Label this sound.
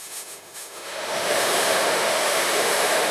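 pouring granules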